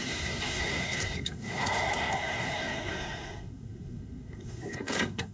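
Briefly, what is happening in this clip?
Bunch of keys jangling at the ignition switch, with a few sharp clicks.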